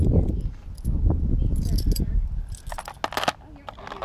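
Metal costume jewelry jangling and clicking as pieces are picked up and sorted on a plastic tray, with a cluster of sharp clicks about three seconds in.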